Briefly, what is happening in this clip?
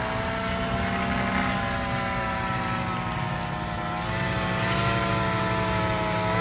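Blackhawk 125 paramotor's engine and propeller droning overhead in flight.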